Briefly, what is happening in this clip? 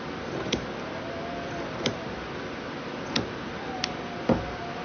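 A dog whining in thin, wavering whines.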